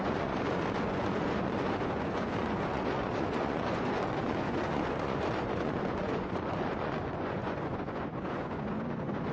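Factory Five Cobra race car at racing speed, heard from an onboard microphone: loud engine and heavy wind buffeting, easing a little about six and a half seconds in.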